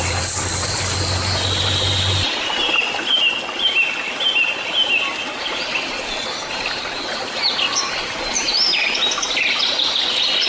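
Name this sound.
bird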